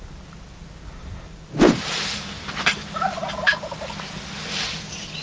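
Wild turkey gobbler gobbling: a short, rapid rattling call between about two and a half and three and a half seconds in. Just before it comes a brief loud noise, and two sharp clicks fall close to the call.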